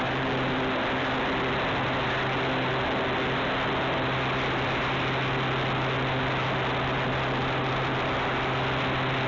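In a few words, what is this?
model aircraft motor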